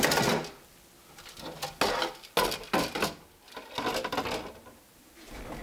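Wheeled dust collector being moved about inside a storage cabinet: several short bumps and scrapes, the longest at the start.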